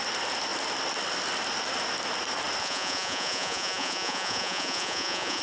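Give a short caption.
Black Cat Extra Large California Candle, a stick firework fountain, burning with a steady rushing hiss.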